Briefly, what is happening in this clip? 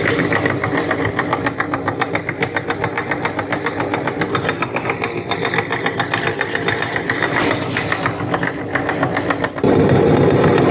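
Motor-driven meat grinder running with a fast, even pulsing as it grinds crunchy cookies.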